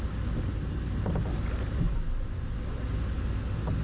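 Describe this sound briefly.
Steady low wind rumble buffeting the camera microphone, with a few faint knocks.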